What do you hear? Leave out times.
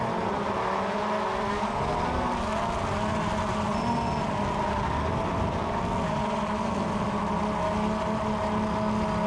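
DJI Phantom FC40 quadcopter's four motors and propellers whining steadily in flight, heard close from the drone's own camera, the pitch wavering slightly up and down as it manoeuvres.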